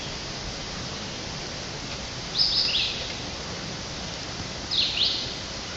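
A bird calling twice, each call a pair of short high chirps, about two and a half seconds apart, over a faint steady outdoor hiss.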